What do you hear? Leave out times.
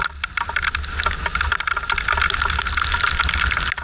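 Wind rumble and buffeting on the camera microphone of a maxi-scooter riding at speed in the rain, mixed with the hiss of tyres on the wet road and irregular crackles of raindrops striking the camera.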